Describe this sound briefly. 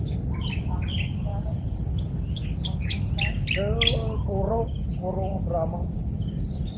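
Steady high-pitched drone of insects such as crickets in a grassy field, with scattered bird chirps and a steady low rumble underneath.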